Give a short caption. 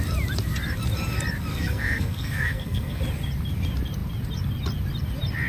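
Birds calling.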